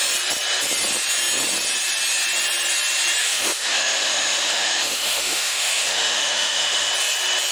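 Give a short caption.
Handheld power tool cutting a V-notch into camper corner trim, running steadily.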